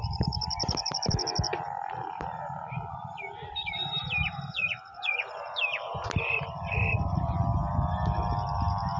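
A bird calling a quick series of short, falling chirps in the middle, over a high pulsing trill and a steady wavering drone, with wind rumbling on the microphone and a few sharp clicks of handling.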